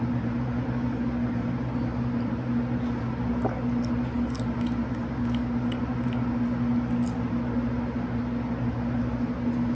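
A steady low electrical hum in a quiet room, with a few faint small ticks and clicks about halfway through and again later.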